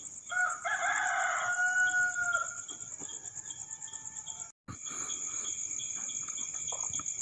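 A rooster crowing once, about two seconds long, over a steady chorus of crickets trilling. The sound drops out for a moment about four and a half seconds in.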